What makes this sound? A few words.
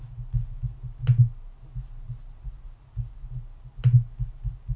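mouse click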